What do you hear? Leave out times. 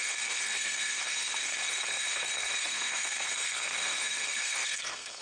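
Grizzly G4003G metal lathe running with a cast-iron back plate turning in the spindle while the carriage is hand-fed: a steady high whine with hiss.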